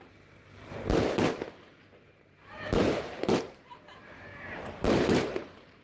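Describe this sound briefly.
Firework cake firing its shells one after another, which its owner takes for a 50-shot repeater.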